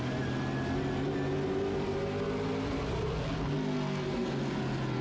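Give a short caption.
Late model race cars on a short-track oval.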